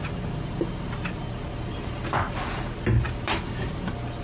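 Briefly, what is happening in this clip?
Scattered sharp clicks and knocks of a wooden spoon and a small syrup bottle against a glass dessert bowl as a yogurt bowl is put together.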